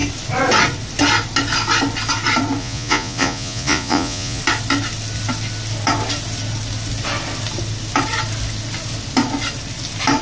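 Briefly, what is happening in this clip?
Metal spatula stirring and scraping chopped onions and green chillies frying in oil in a nonstick pan: repeated sharp clacks of the spatula on the pan over a steady sizzle.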